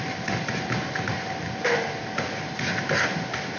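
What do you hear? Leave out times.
Stylus tapping and scratching on a pen tablet during handwriting: irregular light clicks with a couple of sharper taps, over a faint steady hum.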